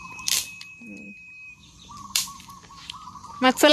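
Two sharp chops of a blade striking firewood, about two seconds apart.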